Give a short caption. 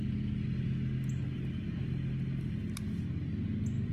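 A steady low machine hum runs under the scene.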